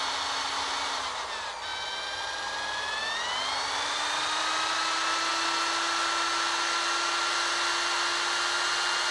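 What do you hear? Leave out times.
Electric drill spinning an 80-amp car alternator through a belt on its chuck, to charge a flat battery. Two short blips of the drill.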